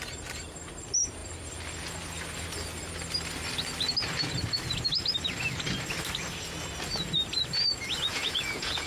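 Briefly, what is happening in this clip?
Red avadavats (strawberry finches) calling.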